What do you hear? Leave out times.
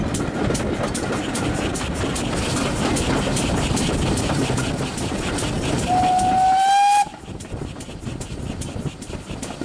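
GWR small Prairie 2-6-2 tank locomotive 5521 and its train running, heard from a carriage: a steady rumble with a regular beat.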